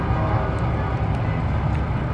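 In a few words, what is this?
truck horn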